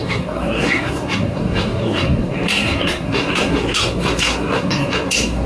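Two people eating cold bean sprout and cucumber soup: metal spoons clinking and scraping against bowls, with slurping. It comes as an uneven run of short, sharp sounds, a few of them louder.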